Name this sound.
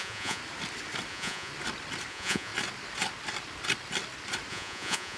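cleaver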